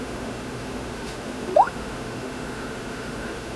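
A Samsung Galaxy Tab 3's touch-feedback sound as an on-screen button is tapped: a single short rising blip about halfway through, over faint room tone.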